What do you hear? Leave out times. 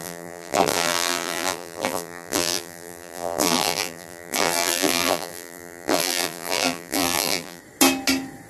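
A metal spoon clinking and scraping against an enamel plate and a metal pot as fried vegetables are pushed off the plate into the pot, in a string of sharp clinks.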